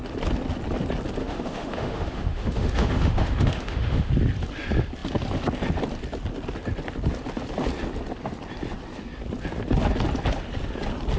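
Mountain bike ridden down a rough woodland trail: a continuous clatter of tyres over dirt and roots and of the bike's chain and frame, full of sharp knocks, over a steady low rumble.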